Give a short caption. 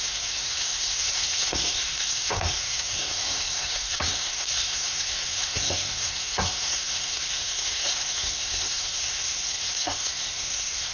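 Chopped leeks sizzling in oil in a frying pan, with a steady hiss, while a wooden spatula stirs them and knocks against the pan now and then.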